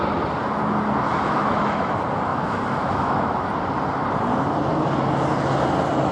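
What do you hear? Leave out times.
Jet airliner on landing approach: a loud, broad roar that swells and eases.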